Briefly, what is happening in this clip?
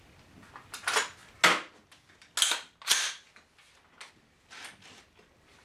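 DPMS AR-15 upper receiver being fitted onto a lower receiver by hand.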